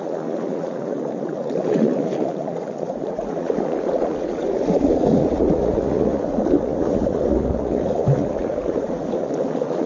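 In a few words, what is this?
wind and waves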